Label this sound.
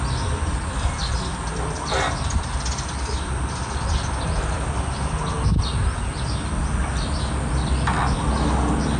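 metal parts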